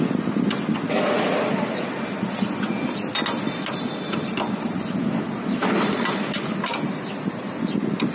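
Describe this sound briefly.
Steady street traffic noise, with scattered sharp clicks and taps as the motorbike's oil drain plug is handled and worked by hand.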